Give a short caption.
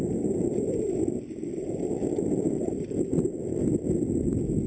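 Wind rushing over a helmet camera's microphone together with the rumble of mountain bike tyres on a rough dirt trail during a fast downhill descent.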